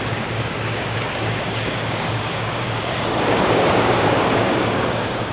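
Ocean surf washing on the shore, a wave building louder about three and a half seconds in and easing off again.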